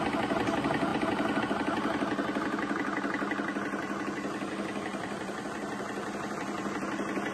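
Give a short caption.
FXR portable PCP high-pressure air compressor running steadily, its piston pump making a fast, even mechanical chugging.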